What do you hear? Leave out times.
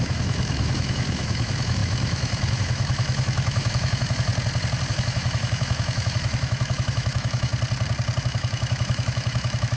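Vintage Hanomag tractor's engine running steadily under load as it pulls a plough through the field, with an even, rapid firing beat.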